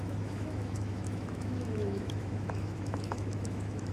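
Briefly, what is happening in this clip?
Kittens chewing and smacking on soft chunks of cooked meat, a scatter of small wet clicks, over a steady low hum.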